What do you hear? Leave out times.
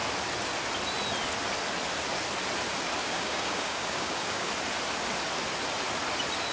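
Shallow river water rushing steadily over stones.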